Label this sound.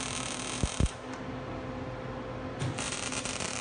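arc welder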